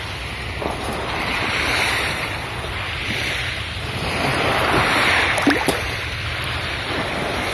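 Calm sea water lapping and sloshing close to the microphone, rising and falling in slow swells, with two short sharp taps a little past halfway.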